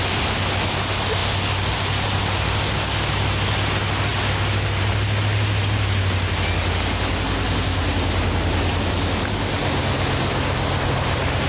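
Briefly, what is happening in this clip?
Steady rushing water noise of vehicles driving through knee-deep floodwater, throwing up spray.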